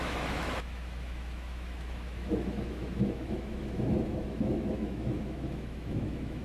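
Steady hiss of heavy rain that cuts off abruptly about a second in. A couple of seconds later, a rumble of thunder with several sharp cracks rises and then trails off.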